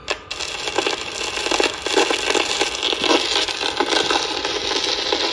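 Stylus set down on a 1942 home-recorded disc with a single click, followed by dense crackle and pops of surface noise from the record's worn lead-in groove, with no bass.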